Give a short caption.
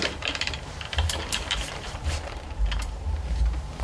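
Irregular clicking and rattling of a vital signs monitor's cables and accessories being handled in the wire basket of its wheeled stand.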